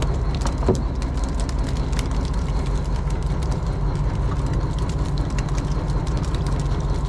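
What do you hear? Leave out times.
Fishing boat's engine running steadily: a low, even rumble with a fast regular beat.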